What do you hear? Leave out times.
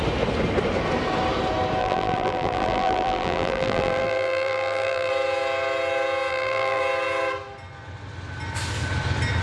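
Trains passing.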